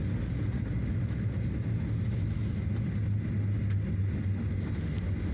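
Boeing 737 rolling out on the runway after touchdown, heard from inside the cabin: a loud, steady low rumble of engines and wheels on the runway, with the spoilers up for braking.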